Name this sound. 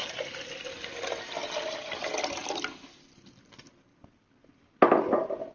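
pouring water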